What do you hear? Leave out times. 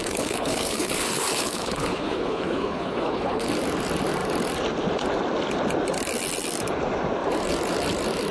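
Fly reel's click-and-pawl drag clicking in bursts while a hooked brown trout is played, over the steady rush of river current.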